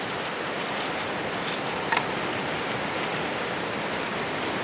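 Steady, even outdoor background hiss, with a brief faint click about two seconds in.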